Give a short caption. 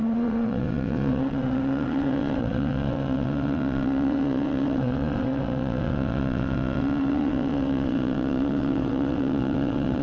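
Onboard sound of a Tatuus Formula Master single-seater's 2.0-litre four-cylinder racing engine running hard at high revs, its pitch held fairly steady and stepping briefly several times as the driver shifts gears.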